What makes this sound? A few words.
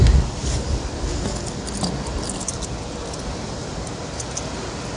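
handling noise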